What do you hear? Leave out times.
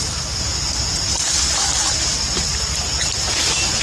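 Outdoor ambience with a steady high-pitched insect drone and a low rumble underneath, broken by a few short rustles or scuffs.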